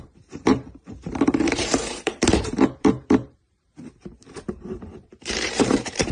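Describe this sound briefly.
A cat chewing and biting the edge of a cardboard box: irregular crunching and tearing of cardboard in two spells.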